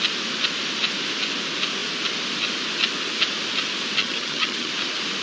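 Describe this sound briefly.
Field ambience.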